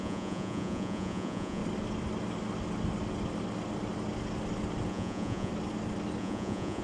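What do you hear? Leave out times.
Articulated lorry's diesel engine idling steadily.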